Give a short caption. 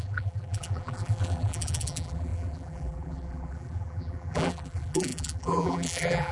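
Socket ratchet clicking in short runs as spark plugs are loosened on a Chevy 454 big-block.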